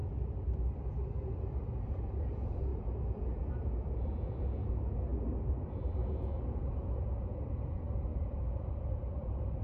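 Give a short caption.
Odakyu 60000-series MSE Romancecar running through a subway tunnel, heard inside the passenger cabin: a steady low rumble of wheels and running gear.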